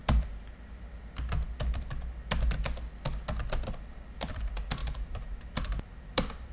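Typing on a computer keyboard: a single key click, then a run of irregular keystrokes over about five seconds as a short command is typed in.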